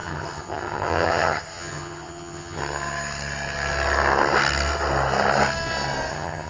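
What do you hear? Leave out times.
Radio-controlled helicopter flying 3D aerobatics: the rotor and motor whine rises and falls in pitch as the manoeuvres change, with repeated surges of rushing noise.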